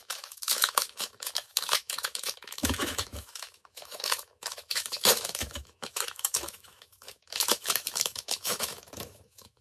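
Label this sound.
foil wrapper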